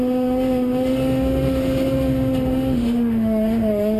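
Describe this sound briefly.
Honda Civic Type-R rally car's four-cylinder engine running hard at high revs, heard from inside the cabin. The pitch drops sharply and climbs back several times as the driver changes gear, over a steady rush of tyre and gravel noise.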